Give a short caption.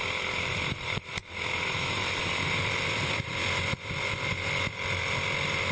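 Racing kart engine running at speed, heard from the kart itself, its pitch rising and falling gently as the kart goes through the corners, with a few brief drops in level along the way.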